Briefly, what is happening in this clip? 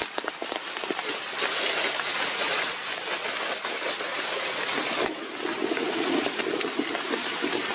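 Steady rain falling on leaves and leaf litter, with many sharp separate drop impacts.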